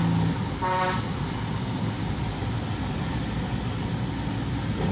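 Vehicle noise while following a heavy truck downhill: a short horn toot about a second in, then steady engine and road noise.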